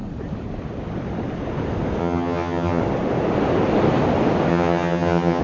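Atlantic ocean surf breaking on a sandy beach: a steady rush of waves that swells to a peak in the middle and eases off near the end.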